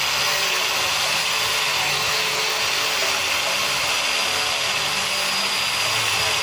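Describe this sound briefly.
Beveltools Bevel Mate EBA-12 electric bevelling machine running steadily under load, cutting a 30-degree bevel into the edge of ST355 steel plate.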